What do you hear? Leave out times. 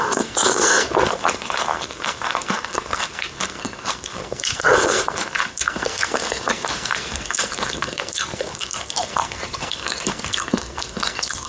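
Close-miked chewing and wet mouth sounds of eating a mix of pork kimchi stew, rice and seasoned seaweed flakes.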